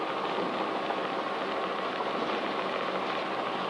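Cabin noise of a Robinson R44 Raven II helicopter flying a slow landing approach: a steady dense rush from its six-cylinder Lycoming engine and rotors, with faint steady tones running through it.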